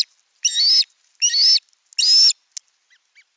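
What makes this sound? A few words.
osprey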